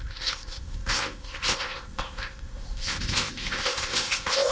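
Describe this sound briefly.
American Hairless Terrier puppies moving about on newspaper and a fleecy mat: scattered light rustling and crinkling with small clicks.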